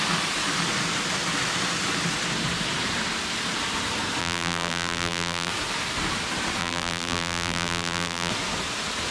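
Waterfall plunging from a rock bluff onto rocks and a pool: a steady rushing hiss of falling water.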